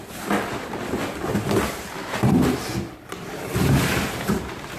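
Cardboard shoe boxes being handled and lifted out of a cardboard shipping carton: rustling cardboard with a few knocks, the loudest about two and a half seconds in.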